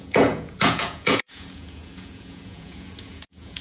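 About five sharp knocks in the first second and a half: green cardamom pods being pounded to crack them open for a tadka. After that comes faint, steady sizzling of cumin seeds in hot ghee in a small tadka pan.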